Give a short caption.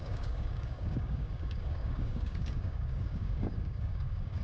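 Wind buffeting the microphone while riding a bike: a steady low rumble with hiss, and scattered faint clicks.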